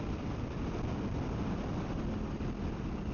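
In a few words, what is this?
motorcycle engine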